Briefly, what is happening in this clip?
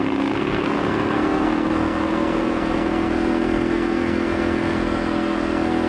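Ducati 848 EVO's L-twin engine running under load while riding, its pitch easing off and climbing back several times with throttle and gear changes.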